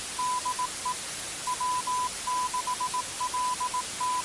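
Morse code (CW) tone, a single pitch near 1 kHz, keyed in dots and dashes over a steady hiss of radio static. The pattern reads "DE W6LG", a ham station sending its callsign.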